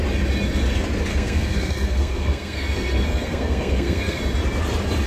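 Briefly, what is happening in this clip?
Freight cars (autoracks, covered hoppers and tank cars) rolling past close by: a steady rumble of steel wheels on the rails, with a faint high wheel squeal.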